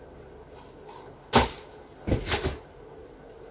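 Knocks from handling the paint-pouring gear: one sharp knock a little before halfway, then a short clatter of smaller knocks soon after.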